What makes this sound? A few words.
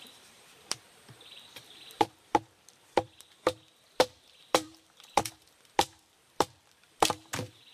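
wood chopping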